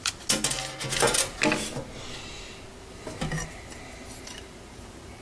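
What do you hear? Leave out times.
Small metal saw-blade adapter rings on their card being handled.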